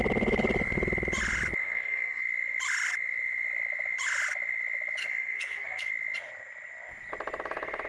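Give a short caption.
Frog chorus with a steady high trill.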